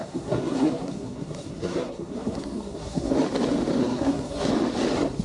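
Snowboard sliding over groomed snow, its edge scraping as it rides, rising and falling in several swells, with wind buffeting the camera microphone.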